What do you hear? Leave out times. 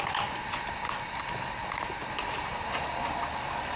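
Cats eating from a plastic tray, with scattered chewing and smacking clicks.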